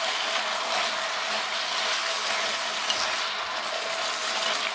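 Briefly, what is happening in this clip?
Wild mustard greens and chicken sizzling steadily as they stir-fry in an electric hot pot, stirred with chopsticks, with an occasional sharp click.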